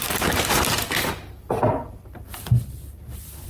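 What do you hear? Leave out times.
Plastic and paper packaging crinkling and rustling in irregular bursts as it is handled and unwrapped.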